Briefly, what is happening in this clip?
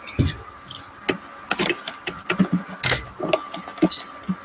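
Irregular clicks, taps and knocks of handling and movement close to a computer microphone, over a faint steady high tone.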